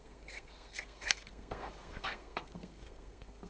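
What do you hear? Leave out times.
Scissors snipping through fabric: a dozen or so short, faint snips at irregular intervals as the fabric is trimmed.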